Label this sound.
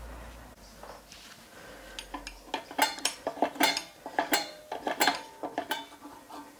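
brake adjuster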